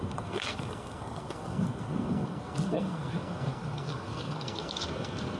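A golf wedge striking the ball on a low, three-quarter pitch shot: one crisp click about half a second in.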